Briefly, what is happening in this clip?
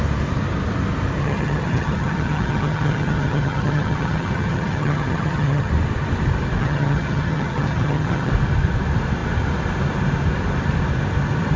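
Steady low rumble of a car's tyres and engine heard from inside the cabin while driving on a snow-covered road.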